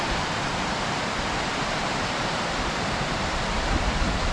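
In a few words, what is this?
creek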